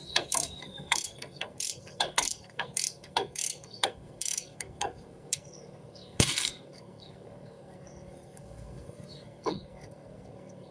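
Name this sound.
ratchet wrench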